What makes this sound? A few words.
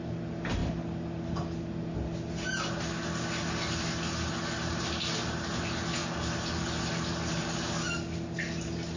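water tap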